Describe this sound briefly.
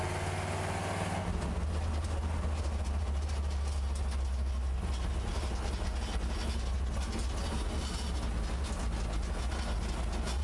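First-generation 350 small-block Chevy V8 with Vortec heads, running while the 1973 VW Beetle it powers drives, heard from inside the cabin. It makes a steady, deep note whose pitch shifts up and down a few times.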